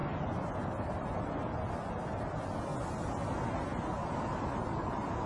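Snowstorm wind blowing steadily outside a tent, a low, even rushing noise with no breaks.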